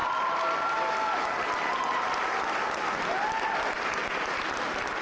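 Audience applauding, with a few whoops and cheers over the clapping, which eases off slightly near the end.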